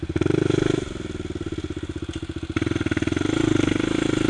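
Honda TRX400EX quad's single-cylinder four-stroke engine idling with an even pulsing note, given a short burst of throttle about half a second in, then a longer pull on the throttle from about three seconds in as the quad moves off.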